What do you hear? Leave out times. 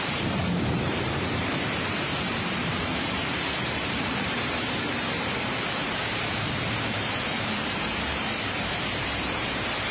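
Heavy rain pouring down steadily, a dense even hiss.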